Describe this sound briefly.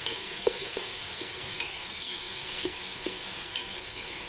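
Chopped tomatoes and shallots frying in oil in a pan: a steady sizzle with scattered scraping clicks of a spatula stirring.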